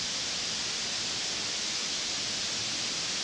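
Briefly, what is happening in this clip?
Steady, even hiss of rushing water from the man-made lazy river.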